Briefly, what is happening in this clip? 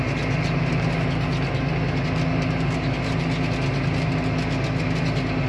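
John Deere tractor engine running steadily, heard from inside the cab as an even, low drone that does not change in pitch or loudness.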